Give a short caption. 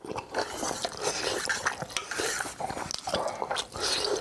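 Close-miked eating of spicy instant ramen with kimchi: chopsticks and spoon clicking against the bowl, with chewing and biting between.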